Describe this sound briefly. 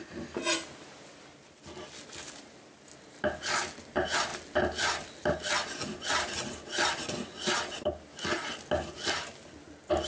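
Chef's knife slicing a stack of basil leaves into thin strips on a wooden cutting board.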